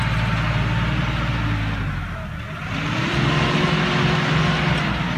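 Kioti NX-series tractor's diesel engine running under load while it works a box scraper, heard from down the trail. The engine sound drops briefly about two seconds in as the tractor turns, then comes back with a slight rise in pitch.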